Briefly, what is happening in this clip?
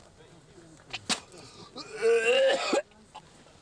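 A man coughing in several separate short bursts.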